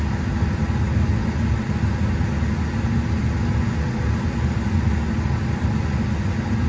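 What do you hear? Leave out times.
Steady low rumble and hiss of a car cabin's background noise, with a faint constant hum.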